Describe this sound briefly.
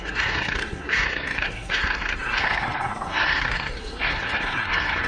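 Wild birds calling and chirping over a steady outdoor background, opening with a fast run of repeated harsh calls and later scattered chirps and whistles.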